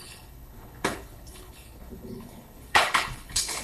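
Eating instant fried noodles: slurping and mouth noises, with a fork knocking against the plate. There is a short noise about a second in and a few louder clatters near the end.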